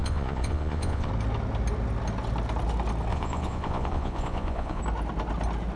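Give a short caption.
Diesel dump truck engines running while the trucks raise their beds to unload soil and rock.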